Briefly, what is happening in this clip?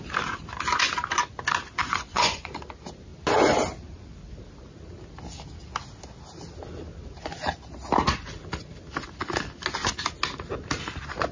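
Small metal spatula scraping and picking pressed eyeshadow and glitter out of the wells of a plastic makeup palette.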